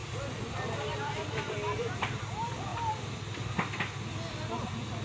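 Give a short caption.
A large warehouse fire burning: irregular sharp cracks and pops over a steady rushing noise.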